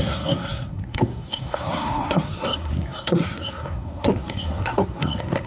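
Irregular light clicks and taps, two or three a second, with faint short high beeps in between, from a handheld paint-thickness gauge being set against the car's body panels.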